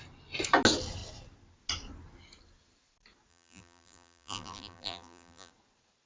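A person chewing crisp street snacks close to the microphone: short bursts of chewing in the first couple of seconds, a pause, then another short run of chewing about five seconds in.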